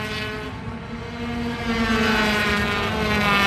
Donington Park Circuit, Derby, United Kingdom - british motorcycle grand prix 2005 ... 125 ...
british motorcycle grand prix 2005 ... 125 qualifying ... one point stereo mic to mini disk ...
22 August 2005, 09:00